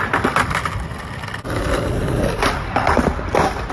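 Skateboard hitting the pavement in a bailed heelflip: a run of sharp wooden clacks as the deck and wheels slap down in the first second, a rougher stretch as it rolls and scrapes, then another cluster of clacks near the end.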